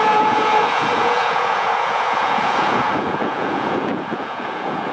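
Container freight train's wagons rolling over the rails and fading as the train moves away, with wind buffeting the microphone. A thin steady whine of a few tones rings over the rumble during the first second.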